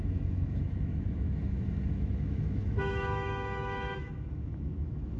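Steady low rumble of a Suzuki car's engine and tyres, heard from inside the cabin while it drives in third gear. About two and a half seconds in, a car horn sounds once for just over a second.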